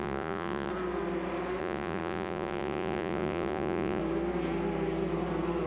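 Limited Buggy race buggies' 1600 cc Volkswagen-based engines running at speed, a steady engine note whose pitch wavers slightly up and down.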